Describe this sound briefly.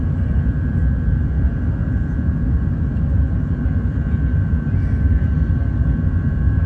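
Steady jet engine noise.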